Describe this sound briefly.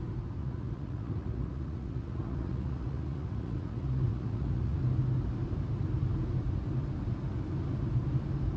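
Cabin noise of a Citroën C3 with its 1.0 three-cylinder engine cruising at about 137 km/h on a wet highway: a steady low rumble of tyres, engine and wind.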